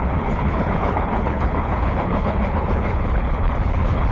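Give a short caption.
Long freight train of tank cars, gondolas and boxcars rolling past close by: a loud, steady rumble of steel wheels on rail.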